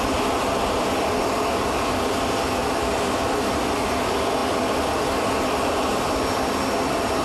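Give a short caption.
Steady jet turbine noise: a constant roar with a high, thin whine on top, unchanging throughout.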